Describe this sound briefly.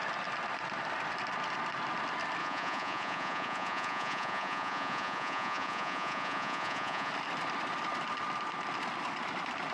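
Tractor engine running under load with a manure spreader working: a steady mechanical din full of fine crackling ticks.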